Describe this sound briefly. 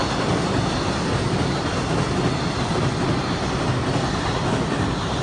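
JR Freight Koki container flat cars rolling past close by: a steady heavy rumble of wheels on the rails.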